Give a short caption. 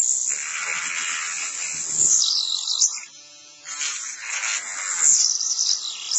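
Small high-speed rotary cutting tool whining as its short blade cuts into the plastic seam of a laptop battery pack, a rubber guide wheel pulling the blade along.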